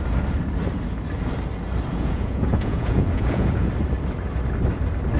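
Steady low rumble of railway carriages running along the track, heard from on board the moving train. The sound cuts out for an instant just after the start.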